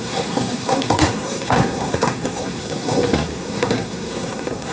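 Wooden spatula stirring sliced ridge gourd into masala in an aluminium pressure cooker: irregular knocks and scrapes against the pot, the loudest a little under two seconds in.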